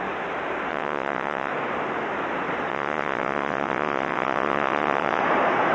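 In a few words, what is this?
ocean surf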